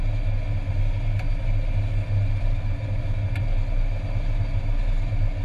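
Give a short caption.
Air Tractor 402B's Pratt & Whitney PT6A turboprop idling steadily on the ground, heard from the cockpit: a constant low propeller hum under a steady high turbine whine.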